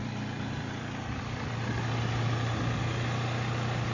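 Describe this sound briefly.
Honda CBF 150's single-cylinder four-stroke engine idling steadily after a cold start in freezing weather, with a steady low hum.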